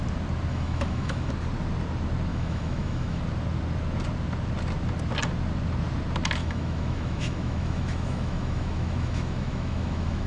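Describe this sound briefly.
Steady low mechanical hum, with scattered light clicks and taps of a Torx driver and screws as plastic motorcycle body panels are unscrewed.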